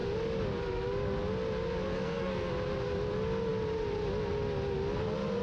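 FPV quadcopter's brushless motors and propellers whining steadily, heard through the drone's onboard camera. Two close pitches waver up and down together as the throttle changes, over a low rushing noise.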